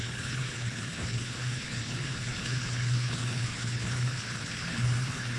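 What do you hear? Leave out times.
Replica of William Skinner's 1939 gravity-powered engine running: a steady whirring hiss with a low hum from its flywheel, toothed belts and pulleys turning, with a few faint clicks.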